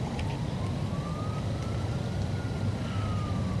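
A faint, thin tone that slowly rises and then falls in pitch over about four seconds, above a steady low rumble.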